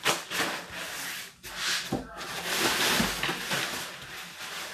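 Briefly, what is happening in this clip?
Nylon rain-suit fabric rustling and crinkling as it is handled, in irregular swishes with a few sharper crackles.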